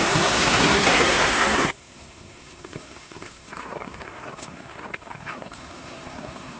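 Loaded plastic pulk sled dragged over snow, heard first from a camera riding on the sled as a loud, steady rushing hiss. About two seconds in it cuts to a much quieter hiss of the sled runners, with scattered crunches of footsteps in snow.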